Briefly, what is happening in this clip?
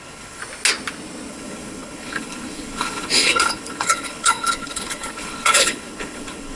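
Cooking at a camp stove: pots and utensils clinking.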